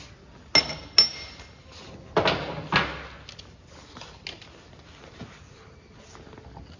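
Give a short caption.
Hammer blows on a steel drift set in a forklift axle's king pin bore, knocking out the seized king pin bearing race.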